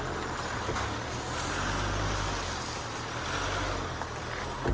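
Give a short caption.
Four-wheel-drive vehicle's engine running at low revs as it crawls along a rough dirt track.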